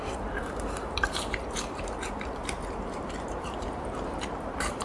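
A person chewing a bite of oil-fried thick rice cake (tteok): faint crisp crunches of the fried crust and sticky chewing, many small clicks scattered through.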